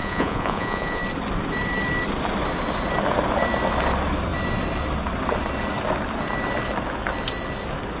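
Tour coach reversing: its backup alarm beeps steadily, about three beeps every two seconds, over the low idle of the diesel engine.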